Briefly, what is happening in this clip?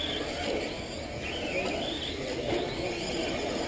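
Radio-controlled off-road car running on a clay track, its motor whining up and down.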